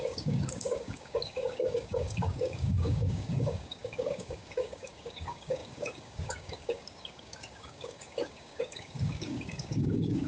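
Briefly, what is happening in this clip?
Rain dripping steadily.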